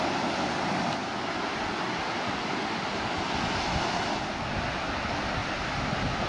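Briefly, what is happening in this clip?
Waves breaking and surf washing ashore, a steady rush, with wind buffeting the microphone.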